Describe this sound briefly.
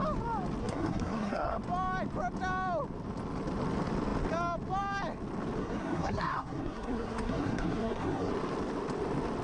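Steady rush of wind on the microphone and the drift trike's wheels rolling on asphalt downhill, with several short, high-pitched cries that rise and fall over it.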